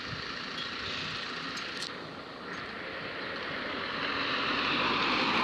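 A car passing close by: its engine and tyre noise swells over the last couple of seconds and is loudest near the end. A single sharp click about halfway through.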